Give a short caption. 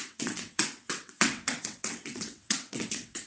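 Afro-Peruvian zapateo footwork.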